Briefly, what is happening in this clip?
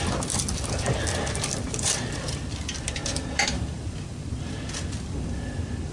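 Clicks and scrapes of copper motor windings being pried and pulled out of an electric motor's steel stator core with a small pry bar.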